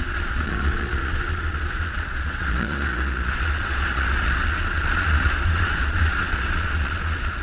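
Onboard sound of a motorcycle riding at speed: a steady rush of wind over the camera microphone with a low rumble of engine and road beneath.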